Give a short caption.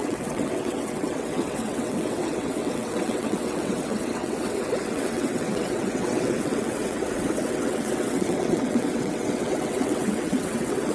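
Shallow river water rushing and splashing over stones in a rocky riffle.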